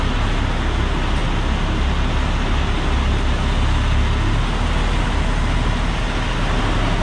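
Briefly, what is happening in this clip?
Semi truck's diesel engine running as the truck creeps along at low speed, a steady low drone heard from inside the cab.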